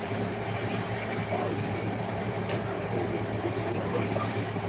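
Steady low hum with room noise, and one faint click about two and a half seconds in.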